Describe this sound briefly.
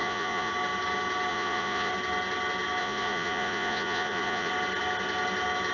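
Electric stand mixer running steadily, its whisk beating cream in a stainless steel bowl: a steady motor whine with several fixed tones over a churning whir. The cream is nearly whipped.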